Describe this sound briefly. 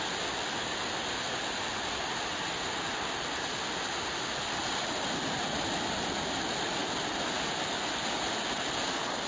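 Small waves breaking and washing up the sand at the water's edge.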